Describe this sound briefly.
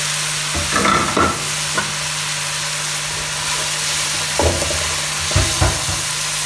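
Chopped green bell pepper, onion and tomato sizzling in oil in an aluminium pan, with a steady frying hiss.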